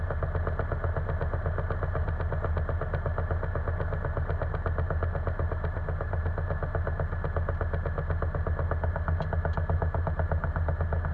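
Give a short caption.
Single-engine light aircraft's piston engine and propeller running steadily, heard from inside the cockpit, with a deep, even drone.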